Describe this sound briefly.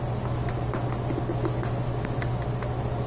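Rabbit gnawing an applewood stick.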